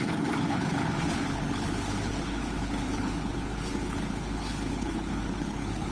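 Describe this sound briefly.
Heavy construction machinery engine running steadily.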